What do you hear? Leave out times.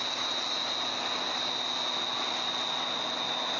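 Large whole-tree wood chipper running under load as a tree is fed into it: a loud, steady mechanical noise of engine and cutting drum.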